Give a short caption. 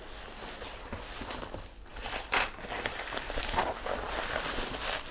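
Plastic bubble-wrap packaging rustling and crinkling as it is handled and pulled out of a cardboard box.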